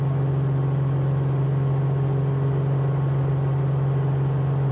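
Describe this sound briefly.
Helicopter's engine and rotors running at a steady pitch during a landing approach, a constant low hum with no change in speed.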